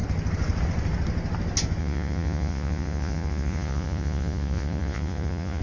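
Steady low hum of RV air conditioners running, with one short click about one and a half seconds in.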